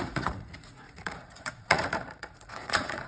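Plastic packaging and cardboard of a trading card collection box being torn open and handled: an irregular run of crinkles, clicks and light taps.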